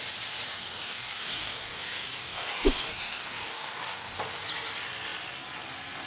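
Water jetting from a 12V portable pump's hand spray gun onto a motorcycle, a steady hiss of spray, with a brief knock about two and a half seconds in.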